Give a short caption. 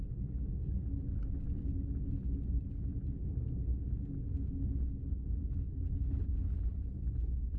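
Car driving, heard from inside the cabin.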